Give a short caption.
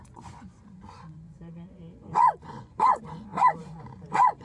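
Small white fluffy dog barking in short, sharp yaps.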